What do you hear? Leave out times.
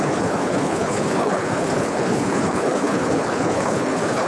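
Steady rush of flowing water, an even hiss-like noise that holds at one level without breaks.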